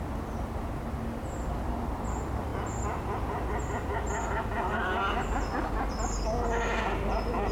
Maintenon, France - Cormorants and Canada goose
Some cormorants and Canada goose are living on this small island, in the middle of the pond. On the morning when the sun is timidly awakening, these birds make a lot of noise.
December 2016